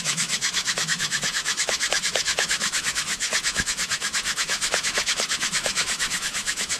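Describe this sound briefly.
Friction fire-making with a hand drill: a grass tree flower-stalk spindle spun rapidly back and forth between the palms, its tip grinding against the wooden hearth in a fast, continuous rubbing.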